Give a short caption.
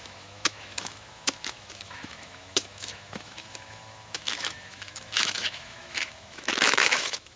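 Crisp crunching and tearing as cabbage heads are cut from their stalks with a machete and their outer leaves are snapped and stripped off.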